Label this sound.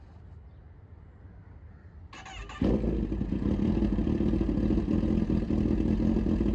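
motorcycle engine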